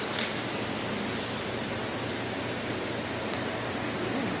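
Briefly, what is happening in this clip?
A wall air-conditioning unit running: a steady rush of air with a low, even hum.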